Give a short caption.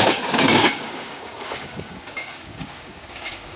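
Electric locomotive gives a short two-note horn.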